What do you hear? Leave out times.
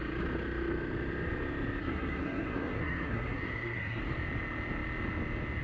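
Honda CRF250 Rally's single-cylinder four-stroke engine running steadily at cruising speed on a gravel road, with wind noise on the microphone.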